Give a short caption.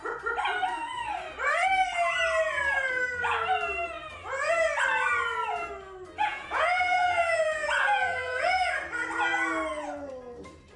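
A man howling and two dogs, a yellow Labrador retriever and a brown poodle, howling along with him. Several long howls overlap, each falling in pitch, one after another.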